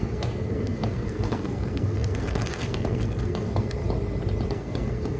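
Close-up wet chewing of a mouthful of sushi: irregular small mouth clicks and smacks over a steady low background rumble.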